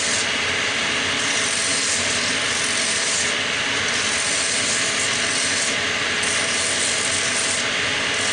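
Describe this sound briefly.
Shoe finishing machine running steadily, its abrasive sanding drums rasping against the edges of a boot's soles and heel. The sanding comes and goes in passes as the boot is pressed to the wheel and lifted off.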